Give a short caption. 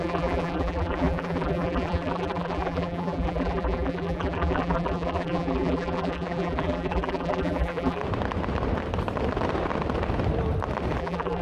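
Fireworks bursting and crackling without let-up, a dense stream of small cracks and pops, with crowd voices underneath.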